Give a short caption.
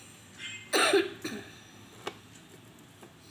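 A few sharp clicks and knocks as a tin can is handled on a tiled tabletop and a handheld can opener is clamped onto its rim.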